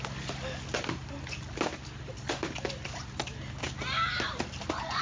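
Foam pool noodles smacking against each other, bodies and the water in a pool fight: a quick, irregular string of sharp whacks, with the hardest hits about two seconds in and near the end.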